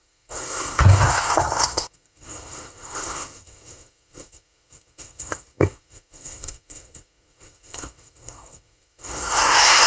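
Hands shifting a rubber-backed car floor mat over the carpet, a short stretch of rustling and scraping, then a few faint taps and clicks from handling a plastic carpet-gripper clip, the sharpest about five and a half seconds in.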